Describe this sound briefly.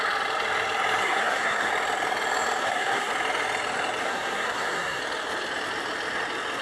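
0 gauge model diesel train running along garden railway track: a steady mechanical running sound that slowly fades as the train moves away.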